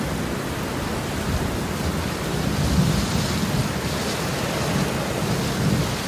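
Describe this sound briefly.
Heavy rain falling steadily, with thunder rumbling low again and again.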